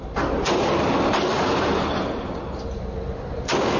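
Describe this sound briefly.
Semi-automatic pistol shots fired in an indoor range booth.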